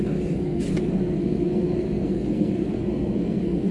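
Steady drone inside a jet airliner's cabin as it taxis: engines and cabin air running with an even hum. A single sharp click at the very start.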